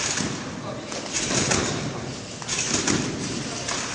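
Trampoline bed and springs rebounding under a bouncing gymnast: a burst of rushing, creaking spring noise with each bounce, three times about a second and a half apart.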